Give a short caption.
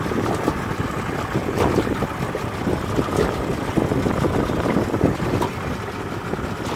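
Wind buffeting the microphone in uneven gusts, over water sloshing against a small boat's hull.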